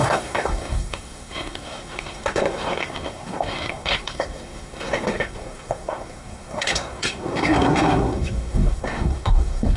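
A metal spoon clinking and scraping against a china soup plate as a cold soup of diced vegetables in kvass is stirred. It makes scattered light clinks, with a couple of sharper ones about seven seconds in.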